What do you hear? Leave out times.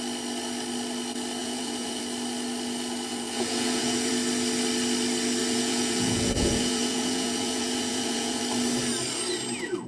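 Myford Super 7 Connoisseur metal lathe running under power with a steady whine from the motor and drive, its level stepping up and down a few times.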